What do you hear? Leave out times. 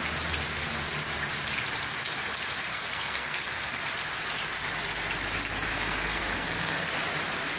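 Rain falling steadily on concrete paving and grass, an even hiss.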